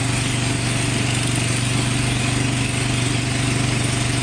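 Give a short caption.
Small boat's engine running steadily while under way, an unbroken low hum with an even hiss over it.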